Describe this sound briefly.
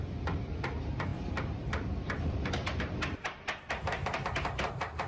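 Knife chopping meat on a cutting board.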